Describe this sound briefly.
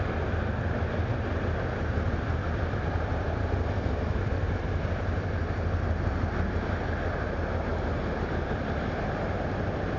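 Steady low engine rumble with a hiss over it, unbroken and even throughout, with no single event standing out.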